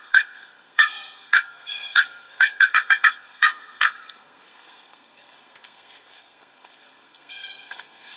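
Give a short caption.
Wild turkeys calling.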